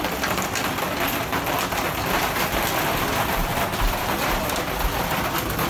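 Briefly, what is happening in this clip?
Hail mixed with heavy rain pelting the ground and nearby surfaces.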